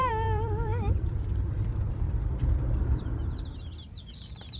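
Low rumble of a car interior, with a child's drawn-out, wavering voice for about the first second. From about three seconds in, rapid high bird chirps repeat as the rumble fades.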